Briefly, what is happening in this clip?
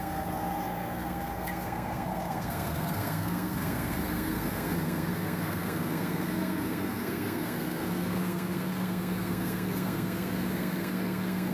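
Detroit Diesel 12V-71T turbo diesels of a Wabco 333FT twin-engine motor scraper running under way, heard from inside the cab.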